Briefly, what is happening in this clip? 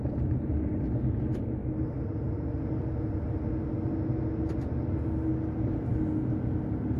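Truck's diesel engine and road noise heard from inside the cab while driving.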